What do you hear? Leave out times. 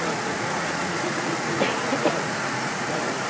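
Busy city street ambience: many people talking at once over steady traffic noise.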